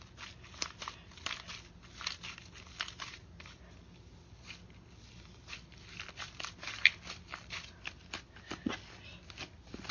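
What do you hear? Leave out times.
Fluffy slime made of glue and shaving cream being squished and stretched by hand, giving faint crackling and sticky popping with sharp clicks here and there.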